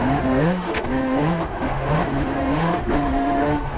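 Yamaha YZ125 two-stroke dirt bike engine under load as the throttle is opened and closed again and again, its pitch rising and falling several times over the bumps.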